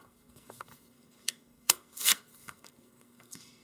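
Hands handling Pokémon trading cards and a card sleeve: two sharp snaps about halfway through, then a short sliding swish, like a card being slipped into a sleeve.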